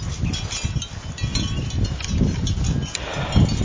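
Low, gusty rumble of wind and handling noise on a handheld camcorder's microphone while it is carried, with scattered light clicks and clinks.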